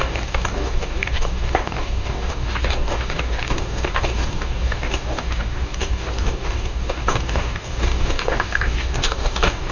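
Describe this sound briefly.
Close-up chewing of raw salmon sashimi: a steady run of soft, wet mouth clicks and smacks as the fish is bitten and chewed.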